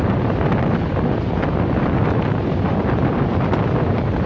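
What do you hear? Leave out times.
Wind rushing over the microphone held out of the window of a Pakistan Railways express train running at speed, over the steady running rumble of the train.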